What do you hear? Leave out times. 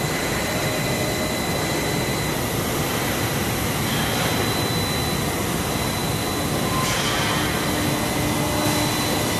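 Welded steel pipe mill running: a loud steady industrial din from the strip accumulator and forming roll stands, with a thin steady high whine, the noise shifting abruptly several times.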